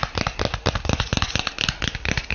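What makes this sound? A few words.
hands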